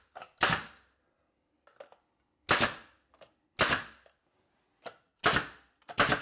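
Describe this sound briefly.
18-gauge brad nailer firing brads to pin wainscoting strips to the wall.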